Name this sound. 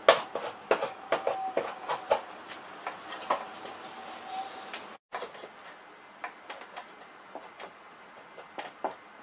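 fleshing knife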